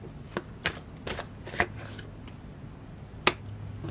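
A deck of tarot cards being handled and shuffled in the hand: a quick run of sharp card snaps, the loudest about three and a half seconds in, over a faint low hum.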